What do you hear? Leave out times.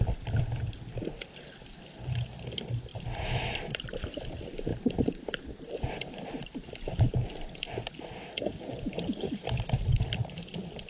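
Underwater water noise picked up by a GoPro HERO6 below the surface: a muffled low rumble of moving water with scattered small clicks and crackles.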